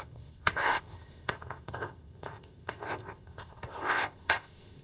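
A hand scraping and gathering sliced red sweet pepper strips across a cutting board, with a few sharp clicks and taps in between.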